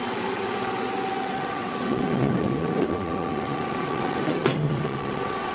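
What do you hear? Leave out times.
Steady hum of a powered-up CNC lathe standing idle, made of several steady tones over a low noise.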